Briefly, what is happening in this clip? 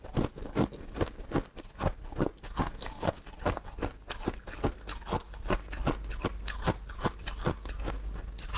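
Close-miked ASMR chewing of flaky freezer frost: continuous fast, crisp crunching and crackling.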